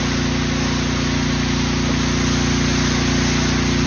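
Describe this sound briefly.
Engine-driven pressure washer running steadily, with the hiss of its high-pressure water jet spraying the underside of a canopy.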